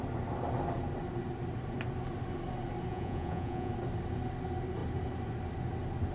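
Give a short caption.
Inside a JNR 189-series motor car (MoHa 189) running at steady speed: the even hum of its MT54 DC traction motors and gearing over rolling rail noise, with a few faint clicks from the track.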